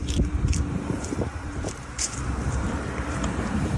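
Footsteps on grass and rustling phone handling over the low rumble of a running engine, with a steady hum that fades out about a second in.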